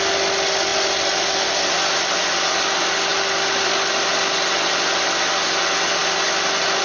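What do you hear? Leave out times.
A power tool's electric motor running steadily at constant speed: a steady hum under a strong, even hiss.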